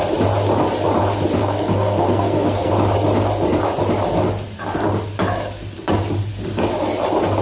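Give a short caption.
Metal spoon scraping and knocking against an aluminium kadai as raw papaya cubes and small onions stir-fry in sizzling oil.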